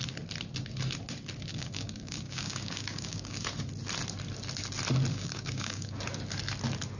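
Clear plastic wrapping around a manga volume crinkling and crackling as hands handle it and work it loose, with one louder brief sound about four and a half seconds in.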